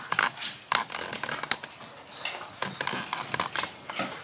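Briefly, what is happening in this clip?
A Golden Retriever and a Maltese playing rough, with growling and many quick clicks and scrabbles of claws on a hardwood floor.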